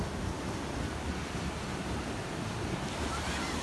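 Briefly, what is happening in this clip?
Ocean surf washing onto a sandy beach in a steady rush, with wind rumbling on the microphone.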